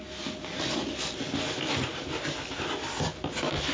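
Cardboard subscription box being handled and its lid and flaps opened: a series of cardboard rubbing and scraping rustles, the loudest about three and a half seconds in.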